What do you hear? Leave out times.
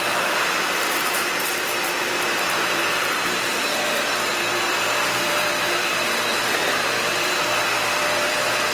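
Dyson Ball Animal upright vacuum cleaner running steadily as it is pushed over carpet: a constant rush of air with a motor whine.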